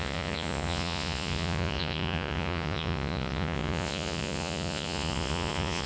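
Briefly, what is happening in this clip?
Ambient background noise.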